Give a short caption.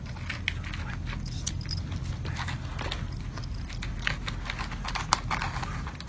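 Cat eating from a bowl: faint, irregular crunching and clicking as it chews its food.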